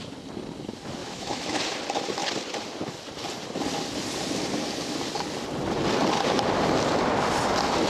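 Wind buffeting the microphone during a fast descent on snow, with the scrape of edges sliding over hard snow; the rushing noise grows louder from about five and a half seconds in.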